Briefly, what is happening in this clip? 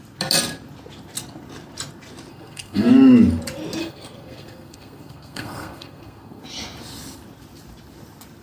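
Close-up eating sounds.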